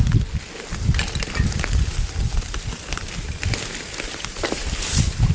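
Mountain bike being ridden along a dirt trail: irregular low rumbling with scattered clicks and rattles from tyres and bike.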